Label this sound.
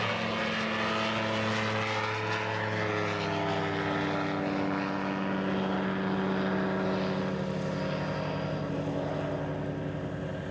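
gyrocopter engine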